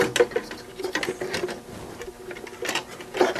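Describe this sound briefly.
Handling noises from a computer circuit board being set onto a metal chassis and seated: scattered clicks and taps, with a few dull thumps.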